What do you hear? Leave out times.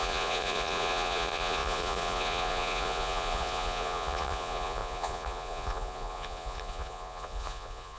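Wind buffeting the microphone of a camera on a moving motorcycle, over the low running of the bike's engine and its tyres on a rough concrete road.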